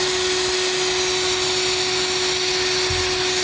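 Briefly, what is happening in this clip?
DeWalt 20-volt cordless vacuum running steadily with a constant motor whine, drawing air and loosened debris up through a clogged windscreen cowl drain tube.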